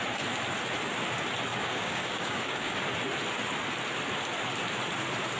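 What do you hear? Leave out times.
Heavy rain pouring down steadily, a dense, even hiss of drops with no let-up.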